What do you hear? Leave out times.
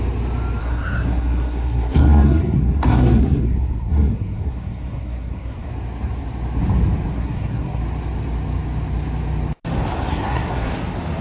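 Garbage truck's diesel engine running with a steady low rumble as its hydraulics lower the raised body, with a few loud knocks.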